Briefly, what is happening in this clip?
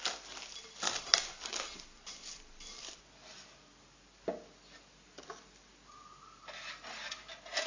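Sticky, wet bread dough being folded and pressed by a gloved hand in a glass bowl, making irregular short tearing and crackling noises as the dough stretches and comes together.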